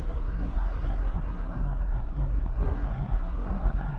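Toyota Hilux pickup driving at highway speed, heard from inside the cab: steady engine and tyre noise, heaviest in the low end, with no change in pace.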